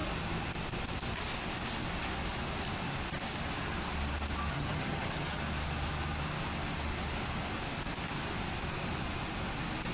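Computer mouse clicking in short bunches of sharp clicks a few times, as points are placed to draw a curve, over a steady low hum.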